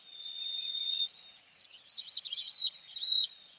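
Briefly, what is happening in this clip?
Ashy-crowned sparrow-lark calling: three bursts of quick, clipped chirping notes.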